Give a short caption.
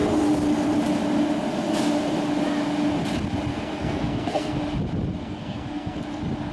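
SNCF BB 27300-class electric locomotive approaching at the head of a double-deck commuter train.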